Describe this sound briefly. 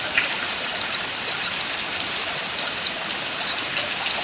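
A steady, even hiss with a few sharp clicks.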